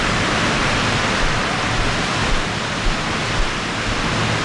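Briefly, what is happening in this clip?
Steady rushing of flowing water echoing through an indoor water-park hall, from the water running down the waterslides.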